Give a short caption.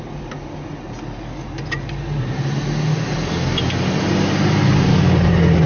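A motor vehicle passing by.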